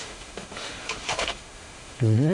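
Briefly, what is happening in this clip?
Light metal clicks and scrapes of a screwdriver tightening the clamp screws of a metal non-metallic-cable connector on 12-gauge cable. There are scattered ticks.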